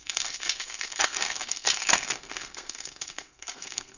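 Foil wrapper of a hockey trading-card pack crinkling and crackling as it is crumpled open and pulled off the stack of cards. The crackle is densest in the first three seconds and thins out near the end.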